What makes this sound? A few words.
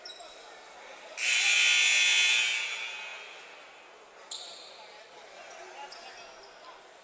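game signal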